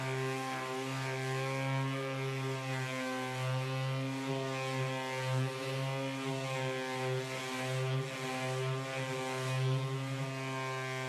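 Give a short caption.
Electric orbital sander running with a steady hum, its pad sanding the old painted coating off the top of a cabinet.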